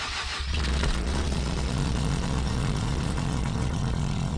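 Mazda FD RX-7's 13B-REW twin-turbo rotary engine starting: rough cranking noise, then the engine catches under a second in and settles into a steady, evenly pulsing idle.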